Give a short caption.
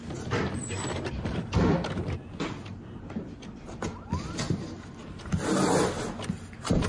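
Hands handling a large cardboard box on a wooden table.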